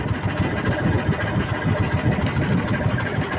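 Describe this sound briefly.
Small engine running at a steady idle on an outrigger fishing boat.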